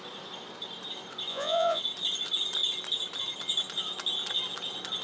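Street sounds as a horse-drawn cart passes: a steady high ringing runs throughout, a short rising-and-falling call comes about one and a half seconds in, and then a rhythmic clicking of about three a second follows.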